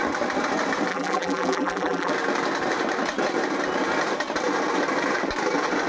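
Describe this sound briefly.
Festival drums played in a fast, continuous, unbroken beat.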